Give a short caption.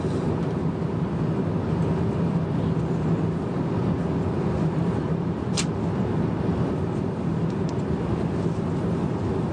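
Steady economy-cabin noise of an Airbus A350-900 in cruise: a constant low rumble of airflow and its Rolls-Royce Trent XWB engines, with a few faint clicks.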